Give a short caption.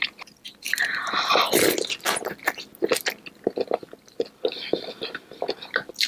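A person biting and chewing lobster tail meat in a thick sauce.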